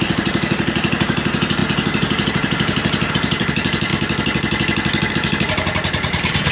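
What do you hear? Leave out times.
Kohler K301 single-cylinder engine running at a steady speed.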